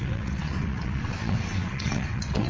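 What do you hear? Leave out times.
People chewing sweet martabak, with small wet mouth sounds and finger-licking, over a steady low hum.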